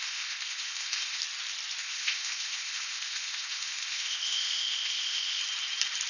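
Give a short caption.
Steady light rain falling, with scattered raindrops ticking and dripping.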